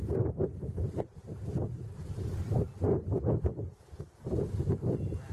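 Wind buffeting the camera's microphone in irregular gusts, a low rumbling rush that swells and dips.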